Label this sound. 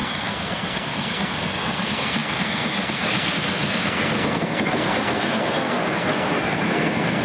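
steam train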